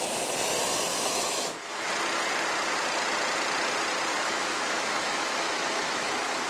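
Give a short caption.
Hot air balloon's propane burner firing in one long, steady blast.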